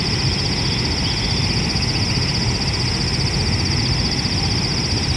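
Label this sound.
bird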